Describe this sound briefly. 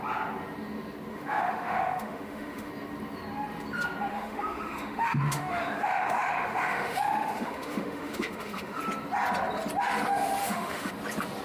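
Dogs barking in short repeated bouts in an animal shelter's kennels, over a steady low hum. A sharp knock, the loudest sound, comes late on.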